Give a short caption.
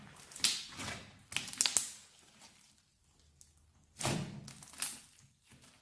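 A large mass of mixed old slime being kneaded, pressed and poked with bare hands.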